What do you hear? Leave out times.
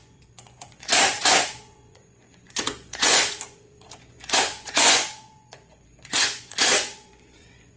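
Cordless impact driver hammering in a string of short bursts, running down the bolts that hold a new stator to the aluminium case of a 49cc 139QMB scooter engine.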